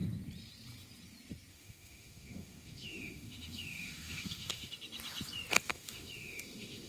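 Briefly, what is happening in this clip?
Small birds calling in short falling chirps.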